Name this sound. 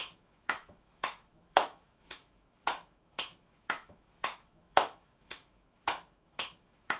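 clapping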